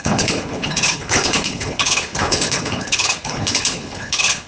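Hand chain hoist (a Yale 3/4-ton chain fall) being pulled hand over hand, its chain and ratchet rattling and clicking in repeated bursts, one with each pull, as it lifts an outboard powerhead.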